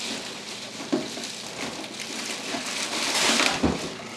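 Plastic packaging wrap crinkling and rustling as parts are handled and unwrapped, with a few light knocks. The crinkling is loudest about three seconds in.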